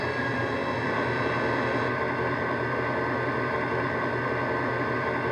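Model Class 68 diesel locomotive's LokSound 5 DCC sound decoder, running JMC's Class 68 sound file through an EM2 speaker, playing the diesel engine idling steadily with the loco at a standstill.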